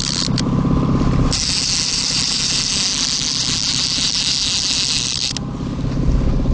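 A trolling reel being wound, a steady rattling whir lasting about four seconds that stops abruptly. Under it a boat's outboard motor runs steadily at trolling speed.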